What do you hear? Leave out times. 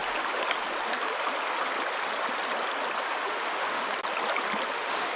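Shallow river running low over a stony bed, a steady rushing and gurgling of water.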